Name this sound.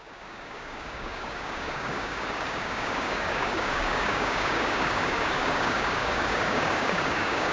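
stream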